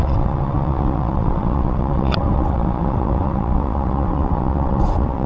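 Steady road and wind noise inside a Honda Ridgeline's cabin at highway speed, about 80 mph, with a roof fairing over the crossbars. It is quiet, with only a little wind sound left from the roof rack. Two brief faint ticks come about halfway through and near the end.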